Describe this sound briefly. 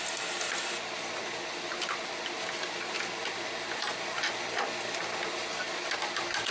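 Hand tools clinking and clicking against the metal of a riding mower's carburetor mounting as a bolt is worked into place.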